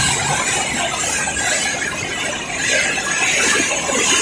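Floodwater rushing across flooded ground in a steady, noisy rush, with a low rumble that fades out about half a second in.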